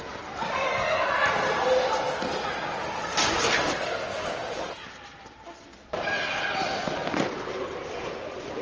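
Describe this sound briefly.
Children's voices shouting and calling out during a game of football on a hard court.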